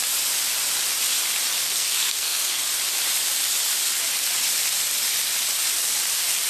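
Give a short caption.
Steady sizzling hiss of food frying in hot oil.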